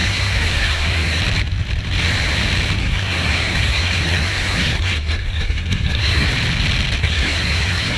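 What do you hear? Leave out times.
Loud, steady rush of freefall wind blasting over a skydiving camera's microphone. Several times it dips out for a moment.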